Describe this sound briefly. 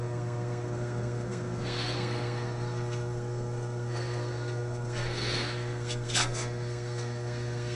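A steady low hum runs throughout. A few soft rubs and light metallic clicks come and go over it as steel main bearing shells in an engine block are handled and wiped with a rag.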